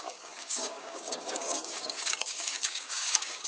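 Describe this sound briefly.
Watermelon being bitten and chewed: a run of irregular, crisp crunching clicks.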